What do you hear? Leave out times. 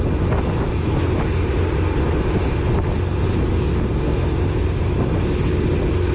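Steady low rumble and hum of a ro-ro ferry's engines running while it lies at the linkspan, with wind buffeting the microphone.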